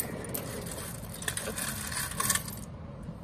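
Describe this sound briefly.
Loose coins jingling and clinking as a hand pushes them across the metal tray of a coin-counting machine.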